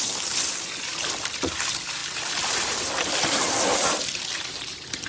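Garden hose spray nozzle jetting water onto a plastic table top, a steady spattering hiss that swells and dips a little as the spray moves.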